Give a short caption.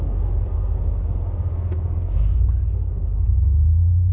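Pickup plow truck's engine running under load as heard in the cab.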